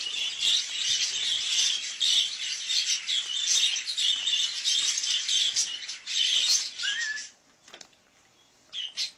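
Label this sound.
budgerigar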